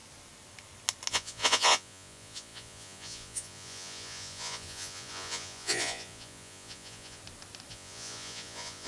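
Light clicks and taps from a smartphone being handled and its screen tapped: a quick cluster about one and a half seconds in, a single click near the middle and a low thump near the end.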